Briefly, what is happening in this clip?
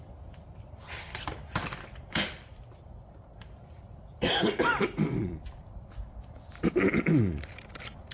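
Clicks from the plastic and metal of an ABC Design Viper 4 stroller seat unit as it is lifted, turned around and latched back onto the frame.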